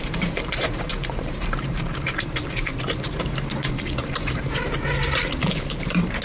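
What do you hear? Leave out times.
Close-miked eating sounds: wet chewing and lip-smacking, mixed with fingers squishing through curry-soaked chicken and biryani rice, giving a constant run of small sticky clicks and smacks.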